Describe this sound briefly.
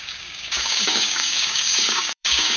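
Hot oil sizzling and crackling in a large metal wok as lemongrass and fish pieces fry, stirred with a wooden spatula.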